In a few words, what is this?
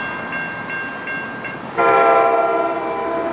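train horn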